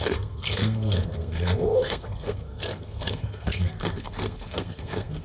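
Pig chewing pumpkin: wet, crunching bites about twice a second.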